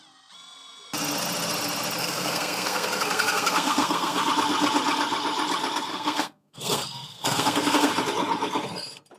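Cordless drill with a hole saw cutting a large hole through the sheet-metal side wall of a battery conduit box, a harsh grinding cut. It starts softly, bites in hard after about a second, stops briefly past the middle, then cuts again until it breaks through near the end.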